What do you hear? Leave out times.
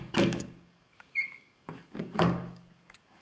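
Plastic three-port USB wall charger and its cable being handled, unplugged and set down on a wooden table: a series of clunks and knocks with a short squeak between them.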